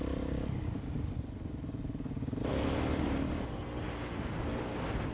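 Single-cylinder four-stroke enduro motorcycle ridden at full throttle over a gravel riverbed track, its engine revving hard with the pitch shifting as the throttle changes.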